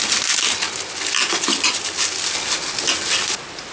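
Plastic cling wrap crinkling and crackling in irregular bursts as it is handled and wrapped around a ball of dough, stopping abruptly near the end.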